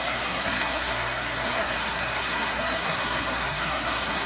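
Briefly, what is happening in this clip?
Three-rail model passenger train running around the track, a steady rolling whir of wheels and motor.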